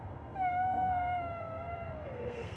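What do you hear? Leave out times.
Two long, high wordless vocal calls over a steady low hum.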